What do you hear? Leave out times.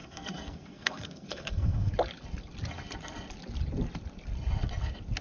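Wind buffeting the microphone and water moving around a small drifting outrigger fishing boat, in irregular low gusts, with a few sharp clicks.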